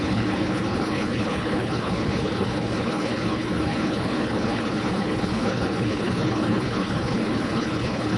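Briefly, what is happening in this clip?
Steady running noise of an express train, heard from inside its front observation car.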